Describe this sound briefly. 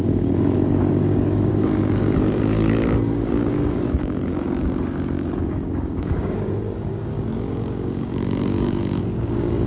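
Motorcycle engine running steadily at cruising speed, heard from the rider's seat, its note holding with only small changes in throttle.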